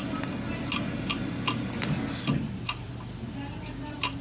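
Scattered light clicks, about one or two a second at irregular spacing, over a low steady hum.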